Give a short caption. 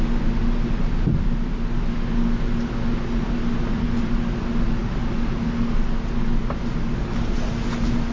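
Steady fan-like mechanical hum with a low drone and a faint steady tone, heard inside a parked car's cabin.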